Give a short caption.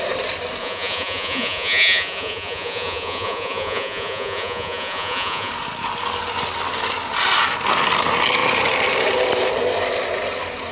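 Small geared electric motor of a battery-powered toy train whirring steadily as it circles a plastic track.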